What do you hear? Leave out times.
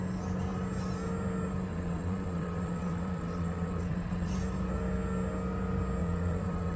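1/12-scale RC hydraulic excavator (CAT 336GC model) working its arm and bucket: a steady hum from its tank-mounted hydraulic pump.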